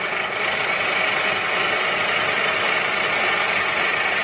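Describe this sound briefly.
Union BFT125/5 horizontal boring machine running while its headstock traverses down the column under power.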